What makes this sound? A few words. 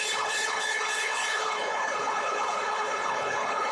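horn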